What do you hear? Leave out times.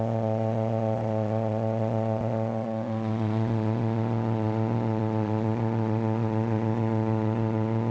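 Petrol-engine inflator fan running at a steady speed, blowing cold air into a hot-air balloon envelope during ground inflation.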